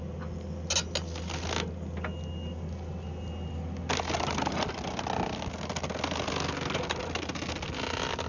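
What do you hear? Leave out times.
Skid steer engine running steadily as its hydraulic log splitter forces big rounds through the wedge. Wood cracks sharply several times.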